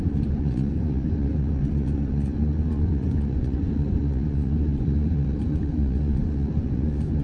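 Steady low rumble of an Airbus A321 jet airliner, its engine and air noise holding at an even level.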